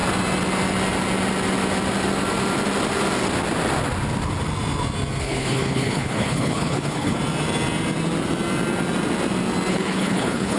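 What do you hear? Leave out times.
Racing kart's two-stroke engine heard onboard at racing speed, its pitch climbing down the straights and falling as the driver lifts for corners.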